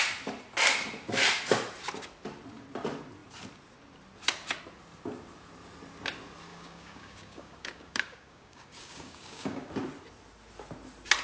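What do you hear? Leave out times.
Bamboo planter stand's wooden legs and slats knocking and clacking together as it is handled and turned over.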